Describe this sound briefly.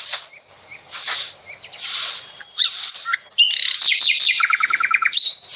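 Birds chirping and singing in turn: quick trills, runs of repeated high chirps and whistled notes, with short gaps between the phrases.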